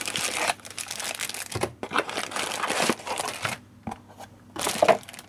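Plastic bags and cardboard packaging crinkling and rustling in several handled bursts, with short pauses, as a small box is opened and its bagged contents pulled out.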